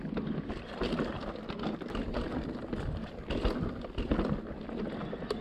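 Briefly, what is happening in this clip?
Wind rumbling on the microphone, with scattered knocks and rattles throughout.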